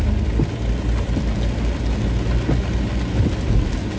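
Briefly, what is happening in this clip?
Rain drumming on a moving car, many raindrops ticking irregularly on the glass and body over the steady low rumble of the car driving on a wet road, heard from inside the cabin.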